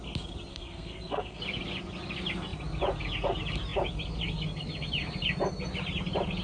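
Birds chirping faintly in the background: many quick high chirps overlapping throughout, with about six short lower clucking calls scattered through, over a low steady hum.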